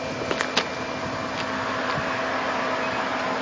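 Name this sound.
machine hum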